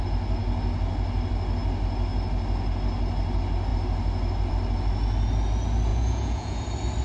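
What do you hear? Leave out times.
EMD WDP-4D diesel locomotive approaching slowly, its engine running with a steady low throb that grows louder as it nears.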